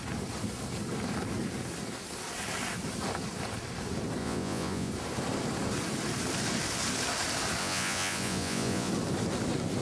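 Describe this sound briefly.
Wind rushing over the camcorder microphone while skiing down a piste, mixed with the hiss of skis sliding on snow, growing steadily louder.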